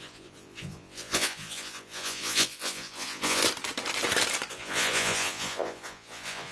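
Clear plastic wrap on a perfume box crinkling and crackling as it is torn and peeled off, in irregular bursts that are thickest around the middle.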